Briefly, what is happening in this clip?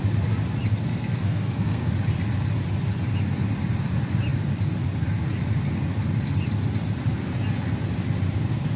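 Steady low rumble of outdoor background noise, with faint short chirps now and then.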